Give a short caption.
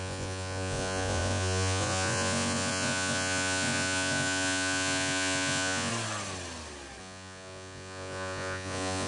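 Two-stroke engine of a large hedge trimmer running and being revved.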